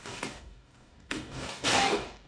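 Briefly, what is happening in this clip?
Hands squeezing and kneading crunchy slime mixed with small beads: a dense run of crackles and clicks.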